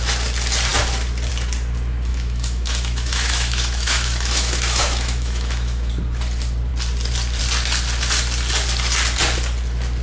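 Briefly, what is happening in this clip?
Foil wrappers of Bowman baseball card packs crinkling and tearing as packs are ripped open and cards handled, in irregular crackles and rustles. A steady low hum runs underneath.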